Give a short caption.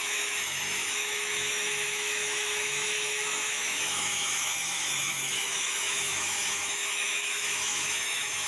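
Handheld electric rotary polisher with a round pad, running at speed and scrubbing upholstery fabric on a sofa cushion: a steady motor whine.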